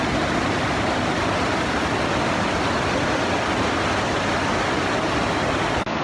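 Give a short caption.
Steady rush of fast-flowing muddy floodwater pouring down a street.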